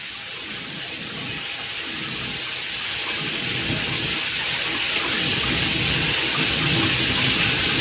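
Running water, a steady hiss that grows gradually louder.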